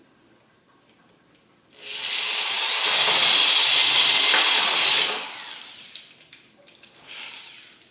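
Corded electric drill with a hole saw cutting a 3/4-inch hole through PVC pipe: it starts about one and a half seconds in, cuts for about three seconds and winds down, then gives a short second burst near the end.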